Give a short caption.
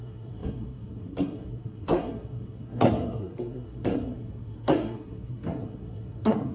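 Sharp draw knife paring thin shavings off a wooden axe handle, light pulled strokes.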